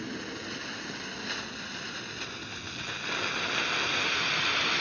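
Cialfir Perro Cagon novelty firework: its fuse burns with a faint hiss and a few small crackles. About three seconds in, the red Bengal flare at its rear lights and keeps up a louder, steady hiss.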